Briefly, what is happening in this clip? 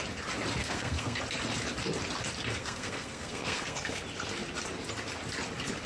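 A group of piglets rooting and moving about a pen, making many small scuffles, clicks and snuffling noises.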